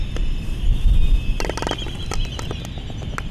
United States Minor Outlying Islands - Laysan albatross dancing ......
Laysan albatross dancing ... Sand Island ... Midway Atoll ... open lavalier mics on mini tripod ... voices ... carts ... and a break ...